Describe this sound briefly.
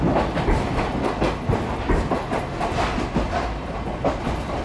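Vintage varnished passenger coach on the move, heard from inside: a steady running noise with frequent knocks and rattles from the wheels and the car body.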